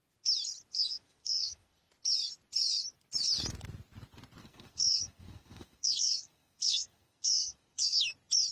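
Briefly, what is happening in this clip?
Songbird nestlings begging from the nest.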